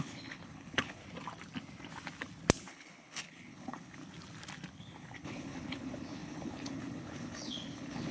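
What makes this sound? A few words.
boiling pot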